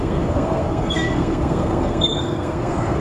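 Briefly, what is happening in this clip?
Steady rumble of an underground metro station.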